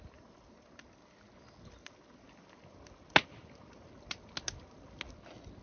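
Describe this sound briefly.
Small round pieces of food dropped by hand into a large pot of steaming stew, landing with a few scattered plops and clicks.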